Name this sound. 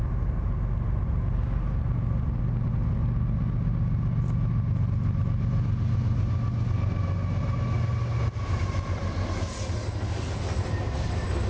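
freight train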